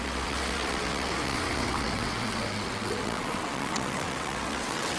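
A car engine running at low revs close by as a car drives off slowly, over a steady hum of street traffic. There is a single sharp click about four seconds in.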